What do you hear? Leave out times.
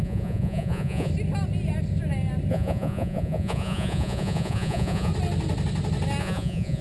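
Jeep CJ engine cranking over on the starter with a steady, even pulsing, not catching.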